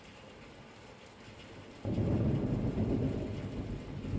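Thunder from a nearby lightning strike: after a faint steady hiss, a sudden loud, deep rumble breaks in about two seconds in and keeps rolling.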